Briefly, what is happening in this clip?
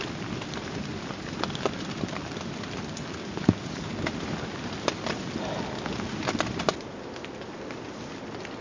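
Wood campfire crackling and popping over a steady hiss.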